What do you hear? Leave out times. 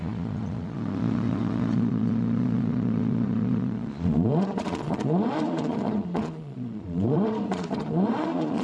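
2015 Lamborghini Huracán LP610-4's 5.2-litre V10, standing still with the exhaust in Strada (street) mode, revved in a string of quick throttle blips, each rising and falling straight back.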